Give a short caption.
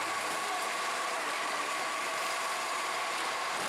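2017 Iveco Acco garbage truck with a Bucher side-loader body running while its hydraulic arm grabs, lifts and tips a wheelie bin into the hopper, with a steady whine over the engine.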